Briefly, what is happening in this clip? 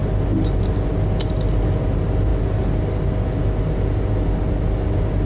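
Steady low background hum with a faint held whine.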